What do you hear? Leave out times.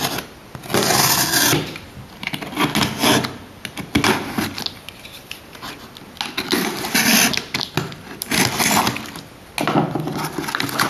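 Box cutter slicing through packing tape along the seam of a cardboard box in several separate strokes, with scraping and rubbing on the cardboard.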